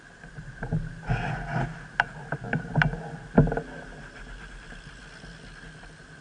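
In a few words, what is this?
bicycle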